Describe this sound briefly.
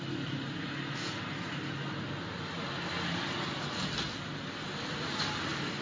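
Steady rushing background noise with a low hum under it, like distant traffic, and a few faint ticks.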